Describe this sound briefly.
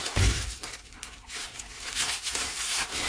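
Rustling and crinkling handling noise.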